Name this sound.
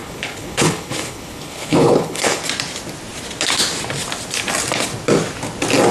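paper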